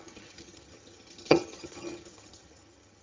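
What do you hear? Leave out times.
Beer pouring from a can into a glass and fizzing.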